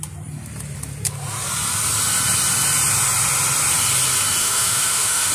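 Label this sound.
blower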